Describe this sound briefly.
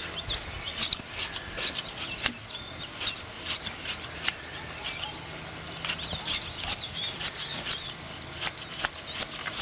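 Hand blade shears snipping through a sheep's fleece.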